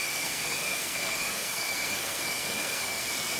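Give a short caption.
Jet engine of a jet-powered semi truck running hard, with afterburner flames shooting from its stacks: a loud, steady jet noise with a high turbine whine that wavers in pitch.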